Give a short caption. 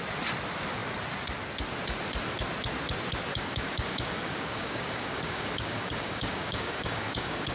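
A tent peg being driven into the ground with a small hammer.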